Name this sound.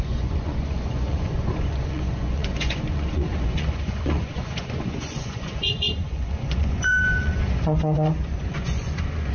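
diesel engine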